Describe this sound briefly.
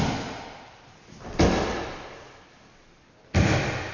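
Three heavy thuds of aikido breakfalls: bodies landing on the mats after shihonage throws, each dying away with a short echo.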